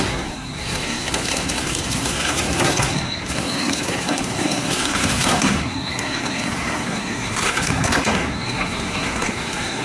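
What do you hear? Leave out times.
Biscuit tray packing machine running.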